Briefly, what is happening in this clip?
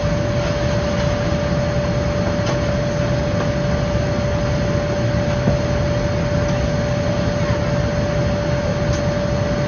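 Steady cabin noise of a Boeing 787-9 Dreamliner at altitude: an even low rush of airflow and engine noise with a constant hum tone running through it. A few faint ticks are scattered over it.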